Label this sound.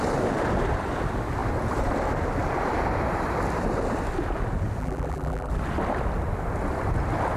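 sea waves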